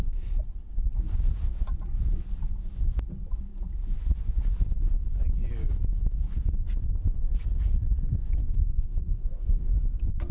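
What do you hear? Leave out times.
Wind buffeting the microphone as a heavy, fluctuating rumble, with scattered knocks and clatter of handling aboard a small boat.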